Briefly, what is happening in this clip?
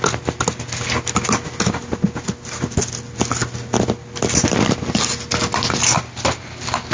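Golden retriever puppy chewing on a plastic toothbrush: irregular clicking of teeth on the handle and scratchy rustling, coming in busy spells with quieter gaps between.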